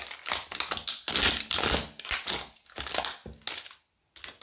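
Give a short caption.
Plastic toy train cars cracking and crunching under a sneaker's sole on a hard floor, in bursts of rapid snapping and grinding with short pauses between them.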